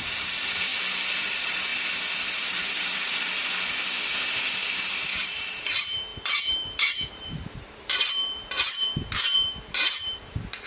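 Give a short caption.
Homemade belt grinder grinding the edge of a steel axe head cut from an old circular saw blade.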